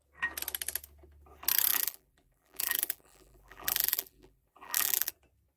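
The gear train of a rebuilt, freshly oiled 1953 NSU Konsul 500 cc motorcycle engine being worked by hand, ratcheting and clicking in five short bursts about a second apart. The mechanism is turning freely and lightly.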